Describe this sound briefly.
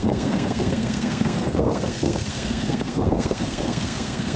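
Dog sled running over a rough glacier surface: the runners scrape and hiss continuously, and the frame, which has no suspension, rattles and clatters constantly over the bumps.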